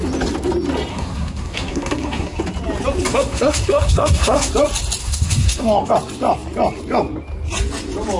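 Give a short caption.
Domestic pigeons cooing again and again in short phrases.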